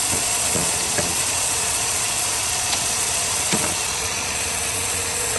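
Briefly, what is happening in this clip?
Pneumatic tip-cutting machine with a rotary index table running.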